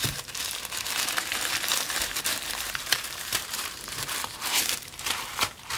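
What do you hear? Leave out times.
Thin wrapping paper crinkling and rustling as gloved hands fold and press down a paper-wrapped package, with many small crackles.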